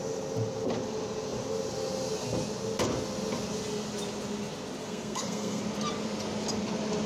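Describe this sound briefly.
Heavy diesel engines of a Mercedes-Benz tipper truck and a Volvo EC380E crawler excavator running steadily.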